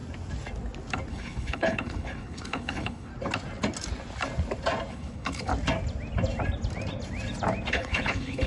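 Irregular knocks, clicks and clatter of a roofer's fall-protection hardware and aluminium extension ladder, with boots shifting on slate, as he works his way down a steep slate roof on a rope.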